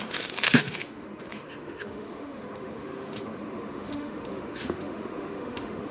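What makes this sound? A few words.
foil wrapper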